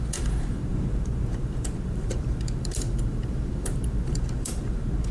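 Scattered light metal clicks and taps from the key bars of a 1920s Monroe Model K mechanical calculator's keyboard, lifted and slid onto their pins by hand. The clicks come at irregular moments over a low, steady hum.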